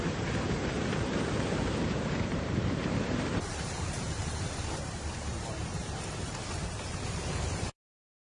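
Floodwater rushing down a flooded dirt road in a steady, loud rush of water. About three and a half seconds in it changes abruptly to a heavy rain downpour. The downpour cuts off suddenly about a second before the end.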